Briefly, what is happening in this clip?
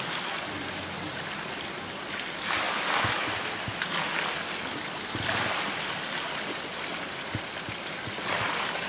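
Running water in the polar bear pool.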